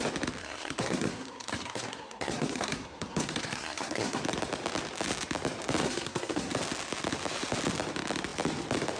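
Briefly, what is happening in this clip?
Aerial fireworks going off in rapid succession.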